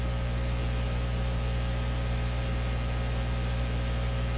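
Steady low electrical hum with faint hiss from the recording chain, with no other sound.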